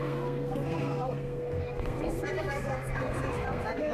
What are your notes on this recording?
Messing with fun things at the Science Center.